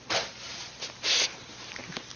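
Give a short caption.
Dachshund nosing and chewing at a stuffed dog toy to get at a treat inside: about five short scuffling bursts.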